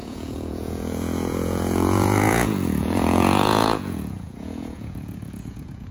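Suzuki DR-Z400 single-cylinder four-stroke with an FMF Powercore 4 exhaust riding past. The engine note grows louder as it approaches, drops in pitch as it passes about two seconds in, then fades as it rides away.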